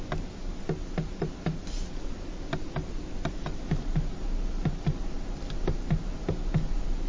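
Rapid run of short clicks, about three or four a second, from the ORA Ballet Cat's steering-wheel cruise-control switches being pressed to step the set speed and the following distance, over a low steady hum.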